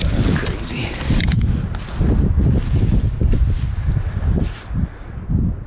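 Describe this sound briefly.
Crackling and rustling of dry leaves, twigs and brush as a person moves through undergrowth.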